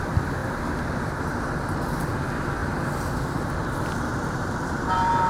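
Steady low rumble and hiss of an MR-73 metro train standing at a station platform, with one sharp click about half a second in. A few steady tones begin near the end.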